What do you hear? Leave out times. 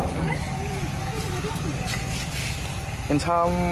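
A steady low hum runs throughout, under brief snatches of a voice.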